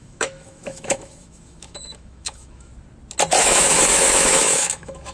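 Craftsman V20 cordless powered ratchet running on a car's lug nut for about a second and a half, loosening a nut that had been torqued to about 41 ft-lb. A few light clicks come before it.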